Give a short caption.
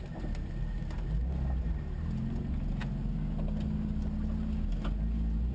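Jeep engine running at low revs as it crawls over rough ground, heard loud and close through the hood, its pitch rising and falling with the throttle. Several sharp knocks and clatters break in.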